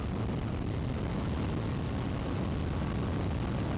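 Suzuki GSX-S 1000's inline-four engine running at highway speed under a loud, steady rush of wind on the microphone.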